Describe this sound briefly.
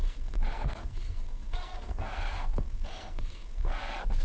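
Black marker pen drawing on paper: an irregular run of short strokes of the tip across the sheet, with brief pauses between lines.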